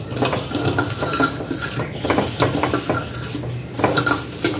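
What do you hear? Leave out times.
Hands kneading and mixing chopped greens into a gram-flour spice mix in a stainless steel bowl: irregular squishing and rustling with frequent metallic clinks and scrapes against the bowl.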